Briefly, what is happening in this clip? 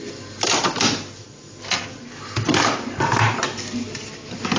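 Irregular clattering, knocking and clicking of hard plastic parts of a Krups EA8000 espresso machine being handled and pushed into place, such as the drip tray and its grille.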